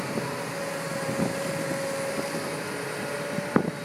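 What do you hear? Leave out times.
Tracked demolition excavator with a hydraulic crusher attachment running steadily with a wavering whine, tearing into a brick building's roof. Sharp cracks and crashes of breaking timber and brick come at intervals.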